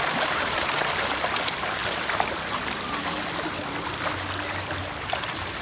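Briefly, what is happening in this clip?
A dense school of fish in a feeding frenzy, thrashing and splashing at the water's surface.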